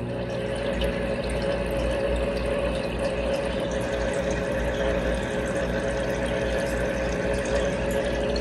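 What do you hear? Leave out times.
Aquarium filters running: water trickling and splashing into the tank, with a steady low hum underneath.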